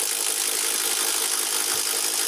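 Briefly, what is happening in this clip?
Makita cordless drill boring a spade bit through a wooden framing member.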